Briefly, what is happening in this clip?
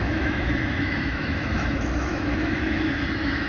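Double-stack intermodal container cars of a freight train rolling past steadily: a constant rumble of steel wheels on rail.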